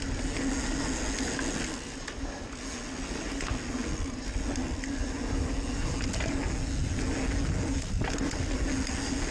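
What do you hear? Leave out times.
Mountain bike rolling fast down a packed-dirt trail: steady tyre and wind noise with a heavy low rumble on the microphone, broken by scattered sharp rattles and knocks from the bike over bumps.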